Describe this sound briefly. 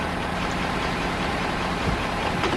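Truck engine idling steadily.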